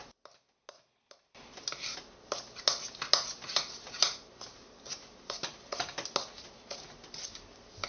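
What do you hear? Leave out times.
Hands kneading and squeezing crumbly brownie dough in a bowl: irregular small clicks, scrapes and squishes as fingers work the butter into the dry mix and knock against the bowl.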